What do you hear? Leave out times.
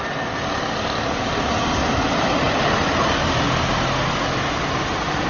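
Diesel tour coaches and a minibus driving past one after another, engines running and tyres on the road.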